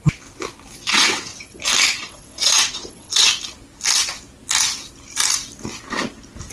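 A person chewing a mouthful of raw napa cabbage wrapped around boiled pork, the crisp leaf crunching with each chew, about one and a half chews a second. The crunches grow fainter near the end.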